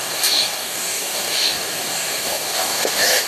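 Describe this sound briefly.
Opinel folding knife slicing through an eggplant on a wooden cutting board: a few crisp cuts.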